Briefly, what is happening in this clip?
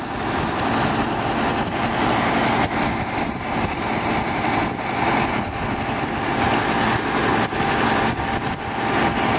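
Massey Ferguson 2775 tractor's Perkins V8 diesel engine running steadily, a constant drone with a held tone over it. Its level dips briefly a few times.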